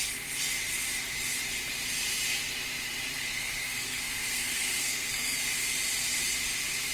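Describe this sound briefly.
Hot air rework station blowing steadily on a laptop logic board.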